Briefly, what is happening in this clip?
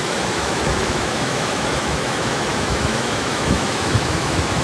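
Fast muddy floodwater rushing through a street in a steady, loud wash of noise.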